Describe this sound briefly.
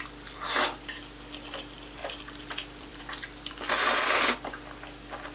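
Close-miked eating of spicy cold noodles.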